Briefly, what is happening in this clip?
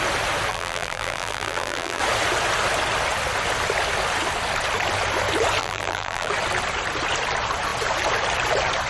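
Small waves washing on a beach.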